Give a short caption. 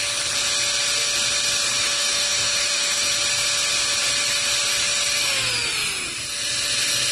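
High-speed dental handpiece whining steadily as its bur rounds off the internal walls and angles of a class I cavity in a plastic typodont lower first molar.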